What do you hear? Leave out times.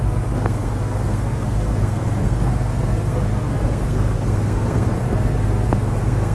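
Steady low hum and hiss of an old film soundtrack, with a few faint clicks.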